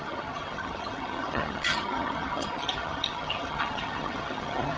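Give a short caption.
Cutlery clinking against a plate in a series of separate sharp clinks.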